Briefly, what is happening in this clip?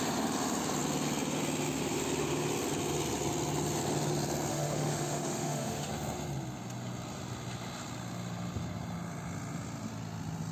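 Solis tractor's diesel engine running under load as it pulls a tillage implement across the field.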